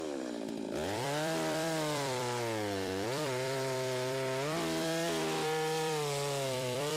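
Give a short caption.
Perla Barb 91.6cc two-stroke chainsaw at full throttle, cutting through a dry, very hard bloodwood log.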